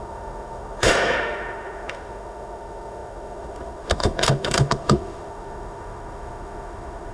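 A CZ 457 .22 LR bolt-action rifle fires once, a sharp crack with a short trailing echo, followed by a faint tick about a second later. About three seconds after the shot comes a quick run of five or six metallic clicks as the bolt is worked to eject the spent case and chamber the next round.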